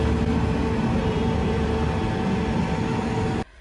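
Steady vehicle noise: a deep rumble with a constant engine-like hum, cutting off suddenly near the end.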